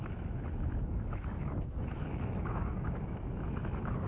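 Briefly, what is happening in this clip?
Wind buffeting the microphone over the tyre rumble of a mountain bike riding downhill on a forest trail, with small knocks over bumps.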